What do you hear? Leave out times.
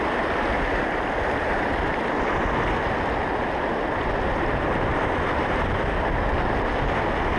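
Fast mountain river rushing over rocks through riffles and whitewater, a steady, even rush of water.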